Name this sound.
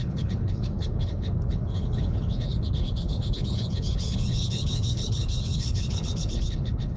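animal chorus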